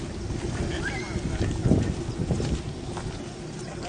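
Wind rumbling on a handheld microphone, with indistinct voices in the background.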